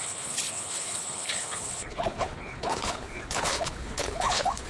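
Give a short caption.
A faint steady hiss with a few light clicks.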